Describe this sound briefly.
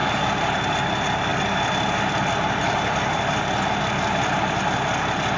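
Rice combine harvester running steadily while it unloads grain through its auger into a sack, an even engine and machinery noise with a constant high whine.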